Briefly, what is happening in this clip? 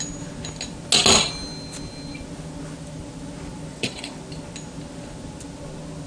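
Metal pizza cutter (cutting wheel) set down on the work surface.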